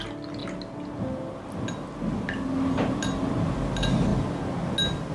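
Paintbrush rinsed in a jar of water: the water swishes, and the brush taps the rim of the container with about half a dozen light ringing clinks in the second half. The last clink is the loudest.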